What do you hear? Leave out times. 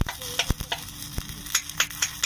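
Electric arc (stick) welding on mild steel pipe: the electrode's arc crackles and sizzles steadily as it runs a bead along the pipe joint.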